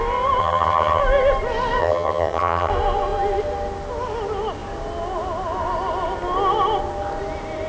Gruta, Lithuania
in the park of soviet sculptures